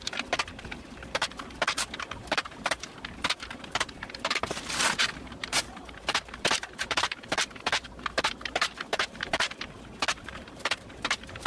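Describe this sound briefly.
Metal T-nuts being set one after another into the holes of a CNC spoilerboard.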